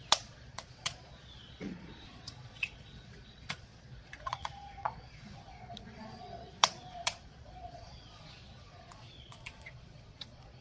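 Eggs being cracked by tapping the shells with a small metal spoon: a scattered series of sharp clicks and cracks, the loudest about half a second in and again about six and a half seconds in.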